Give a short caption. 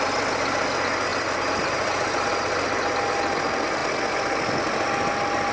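A large New Holland tractor's diesel engine running steadily, with a thin, steady whine over it.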